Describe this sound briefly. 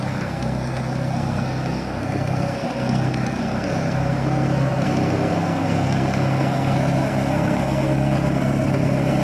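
Piston engine and propeller of a single-engine Cessna running at low taxi power as the plane rolls toward the listener.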